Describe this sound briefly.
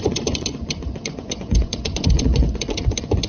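Boots crunching over hard-packed, crusted snow on lake ice.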